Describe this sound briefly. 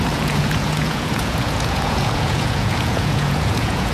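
Steady rain-like hiss with scattered pattering drops.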